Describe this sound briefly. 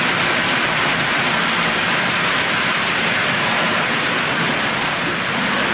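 HO-scale model freight train of two-axle goods wagons rolling along the track.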